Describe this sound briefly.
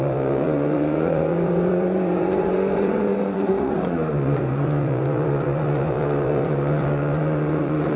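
Honda i-VTEC four-cylinder engine, heard from inside the cabin, driven hard at high revs through a manual gearbox.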